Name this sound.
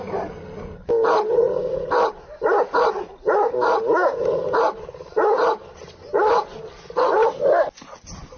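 dog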